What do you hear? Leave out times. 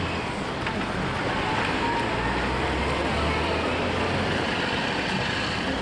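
Busy city street traffic: car and van engines passing close, with horns tooting and people's voices in the background.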